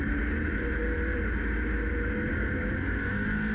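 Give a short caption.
Grand National race car's engine heard from inside the cockpit, running hard at racing speed.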